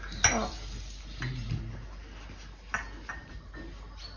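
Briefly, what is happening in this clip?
Dishes and cutlery clinking at a table: a glass tea cup set on its saucer and plates handled, giving a handful of sharp clinks.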